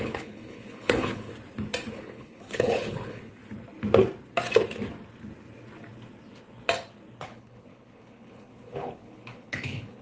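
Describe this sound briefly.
A metal spoon clinking and scraping against an aluminium pressure-cooker pot while chopped vegetables are stirred in it, in irregular knocks.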